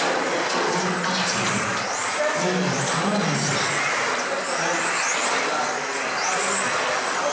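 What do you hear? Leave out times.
Electric 1/10-scale touring cars with 17.5-turn brushless motors lapping a track. Their high motor whines rise and fall again and again as they accelerate and brake through the corners.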